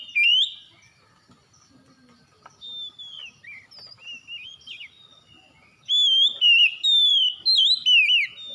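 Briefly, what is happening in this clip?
Oriental magpie-robin (kacer) singing in energetic bursts of quick, varied whistled notes.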